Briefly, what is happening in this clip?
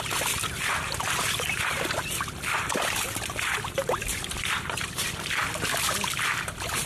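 Irregular splashing and squelching in shallow, muddy water as catfish thrash and a person wades through the mud catching them.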